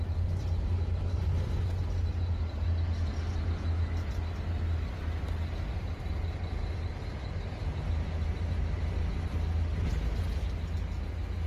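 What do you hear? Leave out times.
Inside the cab of a 1986 Fleetwood Southwind motorhome on the move: a steady low rumble of engine and road noise.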